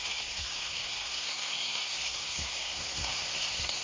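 Ground beef smash burger patties sizzling steadily on a hot steel flat-top griddle while one is pressed flat under a stainless steel burger press. A few brief low thuds come through under the sizzle.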